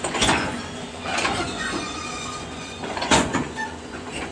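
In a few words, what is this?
train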